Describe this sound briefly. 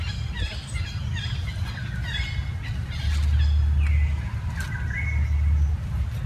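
A quick series of short, high chirping animal calls.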